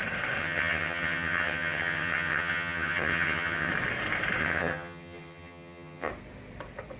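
Surface hiss of a 78 rpm shellac record on an acoustic gramophone after the recorded narration has ended, with a click about every three-quarters of a second, once per turn of the disc. The hiss cuts off about five seconds in. A sharp click follows a second later, then a few light ticks of the machine being handled.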